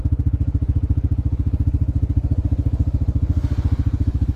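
ATV engine idling close by with a rapid, even beat. From about three and a half seconds in, a hiss of spray and engine noise rises as an ATV ploughs through shallow water.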